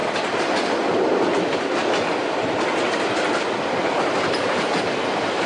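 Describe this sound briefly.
Passenger train running along the line: a steady rolling rumble with repeated clicks of the wheels over the rail joints.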